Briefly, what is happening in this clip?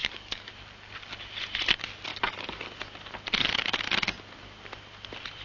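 Playing cards being shuffled and dealt at a table.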